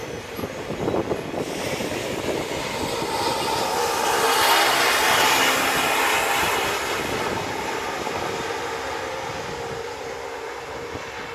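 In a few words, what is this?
freight train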